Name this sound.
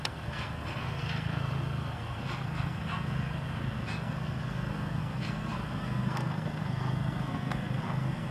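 airplane engine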